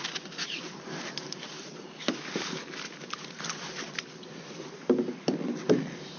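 Scattered clicks, taps and rubbing from hands handling a crab pot's rope and foam float on a paddle board, with a few brief low voice sounds about four and a half to five and a half seconds in.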